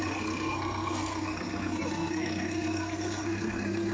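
Diesel engine of a JCB backhoe loader running steadily under working load while its arm lifts an uprooted tree.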